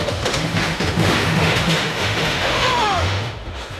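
Roller coaster train rattling along its track, fading away near the end, with a brief falling squeal about three seconds in.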